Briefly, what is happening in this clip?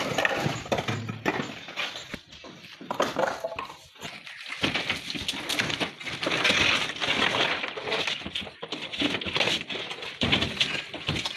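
Natural flat stone slabs knocking, clattering and scraping against one another as they are handled and stacked: an irregular run of sharp knocks with short pauses between.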